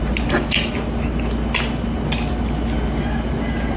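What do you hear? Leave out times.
Close-up mouth sounds of chewing a mouthful of braised pork leg, wet smacks and small clicks.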